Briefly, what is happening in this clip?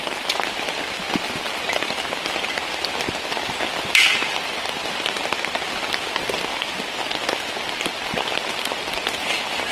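Steady heavy rain pattering on a camping tarp.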